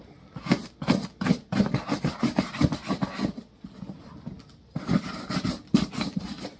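Small stiff hand brush scrubbing the leather of a boot in quick short strokes, about three a second, with a pause midway. The leather is being cleaned and scuffed before grease is worked in.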